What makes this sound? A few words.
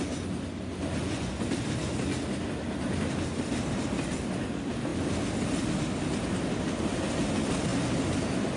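freight train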